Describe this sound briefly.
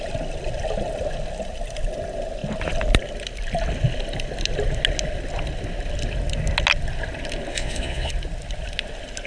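Muffled water sounds recorded underwater: sloshing and gurgling around the camera, with scattered sharp clicks and knocks.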